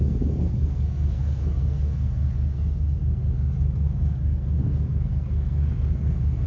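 A cruising motorboat's engines running steadily under way, heard as a deep, even rumble.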